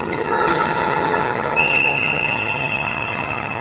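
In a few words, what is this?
shoe squeak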